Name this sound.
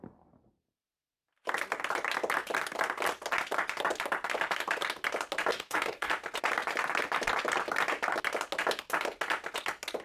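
applause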